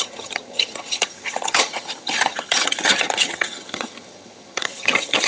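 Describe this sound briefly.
Plastic Blu-ray case being handled and opened.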